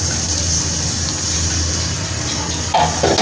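Sliced onions sizzling in hot oil in a metal karai, a steady hiss. About two and a half seconds in, a few louder, rougher clattering noises break in over it.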